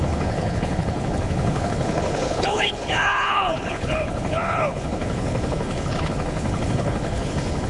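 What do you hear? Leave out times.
Steady low helicopter rotor rumble throughout.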